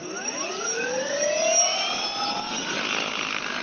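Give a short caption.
Electric motor of the Electra One airplane spinning up its propeller.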